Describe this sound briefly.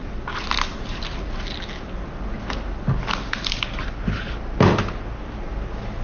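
A Viking Bags Voyager XL sissy bar bag being handled on a wooden table: scattered rustles of its fabric and clicks of straps and plastic buckles.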